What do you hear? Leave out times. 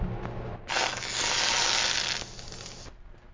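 A fork stirring flour and water in a ceramic bowl, with scattered clicks and scrapes against the bowl.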